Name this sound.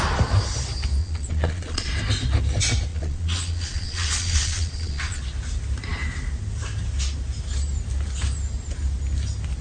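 glue bottle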